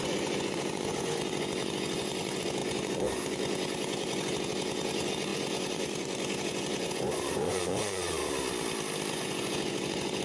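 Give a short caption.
Stihl chainsaw idling steadily while being run to test its chain brake, which has a makeshift replacement spring.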